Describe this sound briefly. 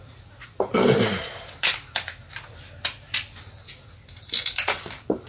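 Small metal clicks and clinks of screws and washers being handled while a pump is fitted onto a small sprayer engine.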